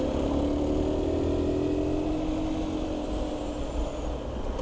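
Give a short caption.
Aprilia RS 125's single-cylinder four-stroke engine running while the motorcycle rides along in traffic.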